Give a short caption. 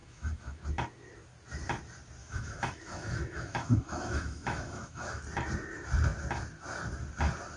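Wire wool scrubbing inside the open body of a chrome bath mixer tap, cleaning the valve seat after the headgear has been removed: irregular scratching and rubbing with scattered light metallic knocks.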